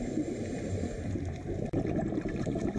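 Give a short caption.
Scuba diving heard underwater: the steady gurgle and rush of regulator exhaust bubbles.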